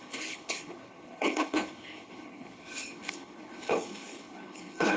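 Spatula scraping dry roasted semolina around a nonstick kadai, then clatters of the pan and spatula against a steel plate as the rava is tipped out. The loudest knocks come near the end.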